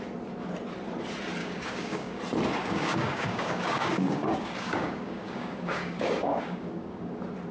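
A styrofoam packing block is pulled out of a cardboard box, rubbing, squeaking and knocking against the cardboard in a string of scrapes and bumps from about two seconds in until about six seconds in.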